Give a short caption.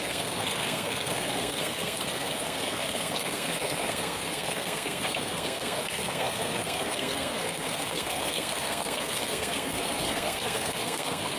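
Heavy rain drumming steadily on the tent, heard from inside, with a few small knocks and rustles mixed in.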